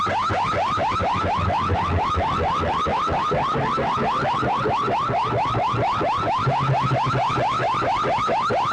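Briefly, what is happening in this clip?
A stack of horn loudspeakers blaring a siren-like warble at full volume.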